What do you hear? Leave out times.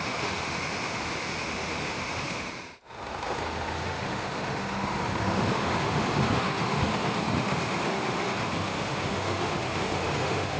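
Sonalika DI 750 tractor's diesel engine running steadily under load while it pulls a fully loaded trolley.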